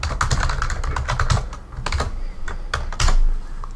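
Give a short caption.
Typing on a computer keyboard: an irregular run of key clicks.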